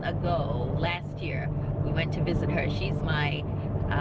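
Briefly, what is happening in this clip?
A woman talking inside a moving minivan's cabin, over the steady low hum of the engine and road noise.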